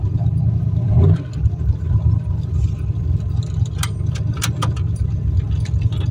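Turbocharged 351 Windsor V8 of a 1986 Fox-body Mustang running under way, heard from inside the cabin as a steady low rumble. It swells briefly just under one and a half seconds in, then dips, and a few sharp clicks sound about four to four and a half seconds in.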